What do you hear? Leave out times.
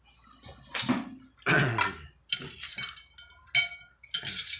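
Metal spoon and fork clinking against a ceramic dinner plate while someone eats rice: a string of sharp, ringing clinks at irregular intervals.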